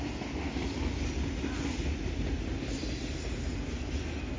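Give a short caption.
CSX freight train of enclosed autorack cars rolling steadily past, a continuous rumble of steel wheels on the rails with high squealing from the wheels.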